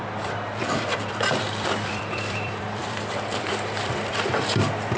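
Light scraping, rustling and knocking of cut sheet-metal muffler pieces and their fibrous lining being handled, in scattered short sounds, with a sharp knock near the end. A steady low hum runs underneath.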